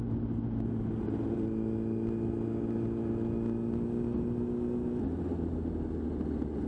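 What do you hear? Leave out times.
Motorcycle engine heard from the rider's seat while riding, its pitch climbing and sinking with the throttle and stepping at several gear changes.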